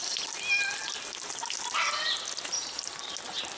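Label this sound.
rooster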